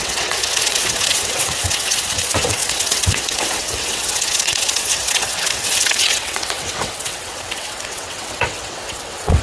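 Mussels grilling in their half-shells over a wood fire, their juices sizzling faintly with a crackling hiss. A few sharp knocks come from metal tongs against the shells and the grill rack.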